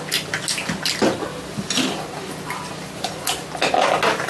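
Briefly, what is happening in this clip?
Close-miked mouth sounds of a person biting and chewing fried fish, a steady stream of small wet clicks and smacks.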